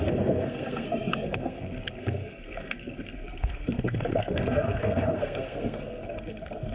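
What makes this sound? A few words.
scuba bubbles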